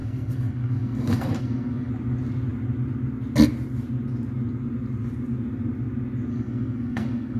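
A steady low machine hum, with a single sharp knock about three and a half seconds in.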